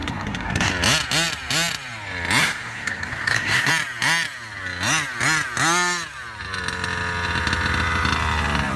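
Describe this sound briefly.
Small two-stroke petrol engine of a King Motor 1/5-scale RC buggy, running and revving hard in short repeated bursts.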